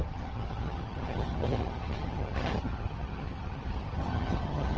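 Moving express train heard from inside a passenger coach: a steady running rumble and rattle, with one sharp click a little past halfway.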